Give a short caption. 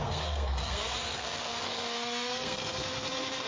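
Drag-racing cars running down the strip at full throttle, their high-revving engines climbing in pitch and dropping back at each upshift, several times over.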